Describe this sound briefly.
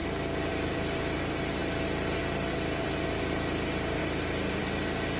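Walk-behind greens mower's small engine running steadily under load.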